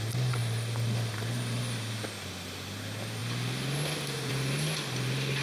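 Four-wheel-drive engine running at low revs as it crawls up a rutted dirt hill track, a steady drone that lifts slightly about three and a half seconds in, with a few sharp knocks and rattles from the ruts.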